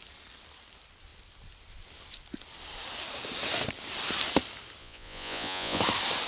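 Winter clothing and gloves rustling against snow as the hands move about, with a few sharp light clicks and taps of handled gear, around two and a half, four and a half and six seconds in.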